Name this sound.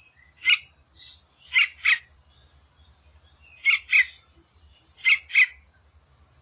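bulbul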